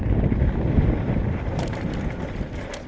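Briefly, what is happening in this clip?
Wind rushing over the microphone of a bike-mounted camera at downhill speed, mixed with the tyres rolling over dirt and gravel.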